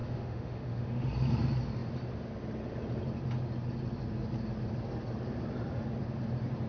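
Ford pickup truck's engine idling steadily, swelling briefly about a second in.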